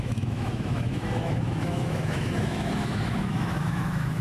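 Yamaha Mio Sporty scooter's single-cylinder four-stroke engine idling steadily after a crankshaft replacement, running without the earlier knock, which the owner says is gone.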